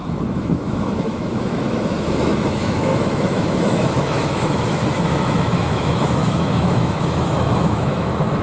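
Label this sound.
aircraft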